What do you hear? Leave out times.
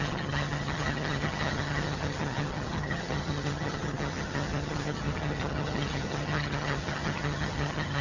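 The 150 Case steam traction engine working under heavy load pulling a 36-bottom plow: a steady rhythmic beat of steam exhaust over a continuous low rumble.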